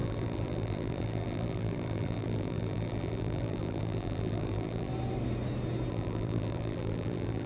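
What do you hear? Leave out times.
Steady low mechanical hum of an office room, with faint, muffled street and crowd noise coming through a closed window.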